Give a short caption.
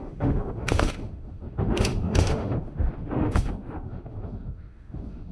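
A flock of snow geese honking overhead, with sharp shotgun reports in two volleys.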